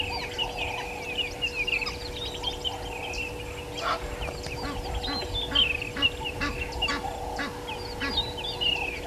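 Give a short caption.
Egyptian geese calling: a long run of short, falling calls one after another, over a steady low hum.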